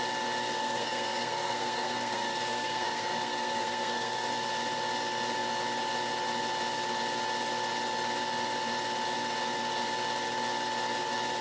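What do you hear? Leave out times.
Film projector running: a fast, even mechanical clatter from the film advance under a constant whine, unchanging throughout.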